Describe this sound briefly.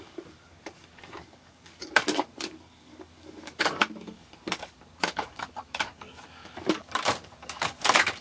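Irregular cracks, knocks and scrapes as pieces of the old built-in fridge's fiberglass and laminate countertop are pulled and broken away by hand.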